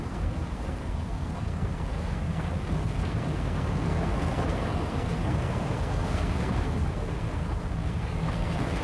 港南風景區, Xiangshan Dist., Hsinchu City - Sound of the waves and fighters
Sound of the waves, There are fighters taking off in the distance, Zoom H2n MS+XY
Hsinchu City, Taiwan, 21 September, 08:39